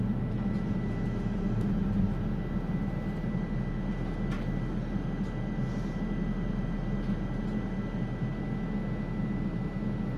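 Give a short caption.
Steady electrical and ventilation hum inside an A35 tram standing at a stop, with a couple of faint steady whine tones and a few light clicks.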